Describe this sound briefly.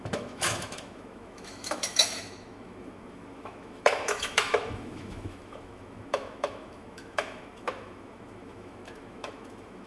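Irregular knocks, taps and clinks of a plastic blender jar and glassware being handled as a thick blended frappe is poured out of the jar, with one brief ringing clink. A low steady hum runs behind.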